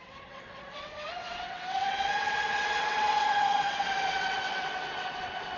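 High-pitched whine of an RC boat's electric motor and propeller on a wide-open-throttle run. The pitch climbs about a second in, holds steady and loud, then sinks and cuts off at the end as the throttle is released.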